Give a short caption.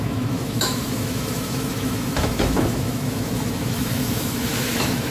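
A cooking utensil stirring a pot of curry on the stove, knocking and scraping against the pot in a dozen or so irregular sharp clinks.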